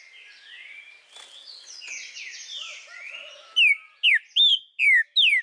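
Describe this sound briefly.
Green-winged saltator (trinca-ferro) singing.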